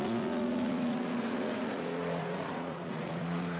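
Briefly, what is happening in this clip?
Two-engine Ford mud-bog truck running wide open at full throttle.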